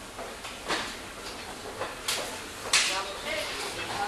cologne, zeppelinstrasse, kaufhaus, schreibwarenabt
soundmap: köln/ nrw
schreibwarenabteilung eines kaufhauses am mittag - gespräche, kassenpiepsen, raumatmo, schritte
project: social ambiences/ listen to the people - in & outdoor nearfield recordings - listen to the people